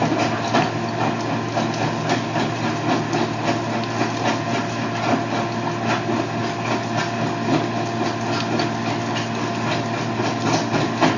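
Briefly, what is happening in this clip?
Red Rhino mini jaw crusher running steadily under its diesel engine while its jaws crack rock and masonry.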